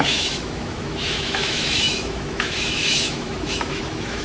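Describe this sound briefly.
A lint-free cotton sock worn over the hand buffing spray wax off a chalk-painted lamp base: faint, irregular rubbing strokes as the excess wax is wiped away.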